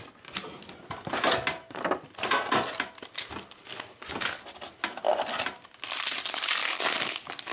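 Foil trading-card booster pack wrapper crinkling in the hands. About six seconds in, a longer, louder burst of crinkling and tearing is heard as the foil pack is ripped open.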